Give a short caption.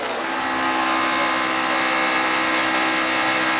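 NASCAR stock car V8 engines at full throttle.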